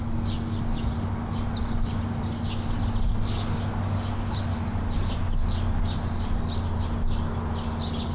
McCollister Blvd, Iowa City, IA, USA - Terry Trueblood entrance
This recording was taken at the entrance to the trail at the Terry Trueblood Recreation Area in Iowa City on a rather gloomy day. The majority of what you hear at this point on the trail will be birds as well as some traffic on the nearby road. This was recorded with a Tascam DR-100MKIII.